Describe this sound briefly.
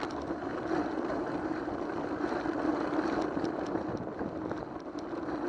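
Bicycle rolling along smooth asphalt, with a steady rush of wind on the bike camera's microphone, a steady hum and a few small clicks and rattles.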